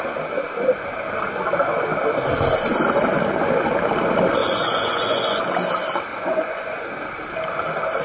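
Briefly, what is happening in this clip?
Scuba diver breathing underwater through a regulator.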